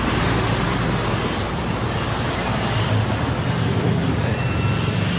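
Steady low rumble and hiss of background road traffic.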